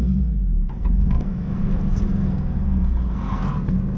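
Air-cooled Volkswagen Beetle flat-four engine running as the car drives, heard from inside the cabin as a steady low drone with road noise.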